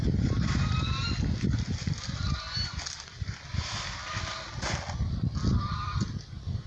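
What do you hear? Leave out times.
Farm fowl calling with short honks, repeated several times, over a steady low rumble.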